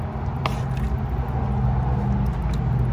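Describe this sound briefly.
A wooden spoon stirring thick stew in a cast-iron camp oven: liquid sloshing and squelching, with scattered light knocks of the spoon against the pot, over a steady low hum.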